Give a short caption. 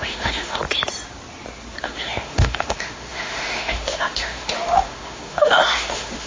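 Children whispering to each other close to the microphone.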